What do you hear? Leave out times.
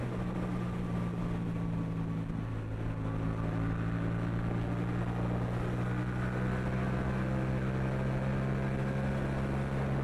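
Yamaha MT-07's parallel-twin engine running at steady revs as the motorcycle cruises, its note holding an even pitch.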